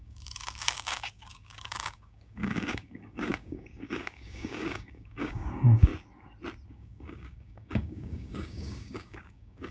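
Close-up crunching and chewing of a crunchy snack, in irregular bursts of bites and chews, loudest about half a second in and again about five and a half seconds in.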